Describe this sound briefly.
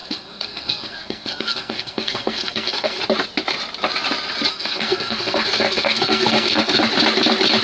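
Wire whisk beating thin cake batter in a plastic bowl: quick, rhythmic wet strokes that grow steadily louder.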